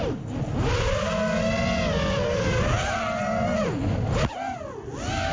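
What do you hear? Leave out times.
Hobbywing 2405 2250kv brushless motors spinning HQ 6030 three-blade props on a 6-inch FPV quadcopter, a loud whine that rises and falls with the throttle.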